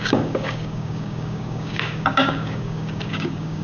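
Spatula scraping thick idli batter out of a stainless steel grinder drum and into a ceramic bowl: a few soft taps and clicks, the sharpest about halfway through. A faint steady low hum sits underneath.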